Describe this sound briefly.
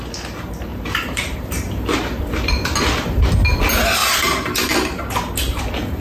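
Metal spoons and chopsticks clicking against ceramic bowls and a pan as two people eat, with mouth sounds of eating.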